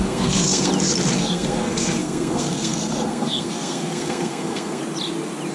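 Small birds giving short, high, falling chirps every second or two over a steady low hum, with a brief rustle about half a second in.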